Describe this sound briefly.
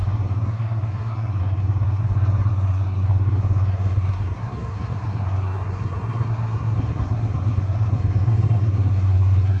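Pair of GE AC44i diesel-electric locomotives drawing near at the head of a loaded iron-ore train: a deep engine rumble that slowly grows louder.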